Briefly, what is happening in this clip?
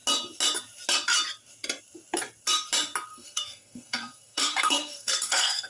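A utensil stirring onions, garlic and ginger frying in a stainless steel pan: quick, repeated scraping and clinking of metal against the pan.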